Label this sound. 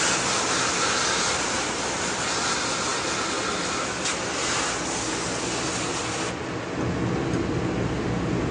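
water spray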